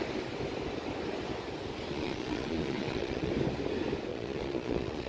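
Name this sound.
ocean waves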